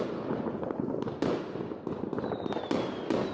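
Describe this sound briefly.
Fireworks going off: many sharp bangs in quick, irregular succession, some louder than others.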